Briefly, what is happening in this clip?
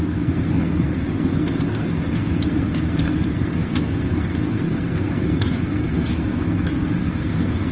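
Metal spatula scraping and clinking against a stainless-steel wok as rice vermicelli is stir-fried, over a steady low hum. The clinks come in two busy spells, with a quieter stretch in between.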